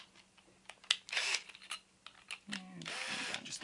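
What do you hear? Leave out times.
Bosch cordless drill spinning a length of 1/4-20 threaded rod to run a nylon lock knob onto it, working against the grip of the knob's nylon insert.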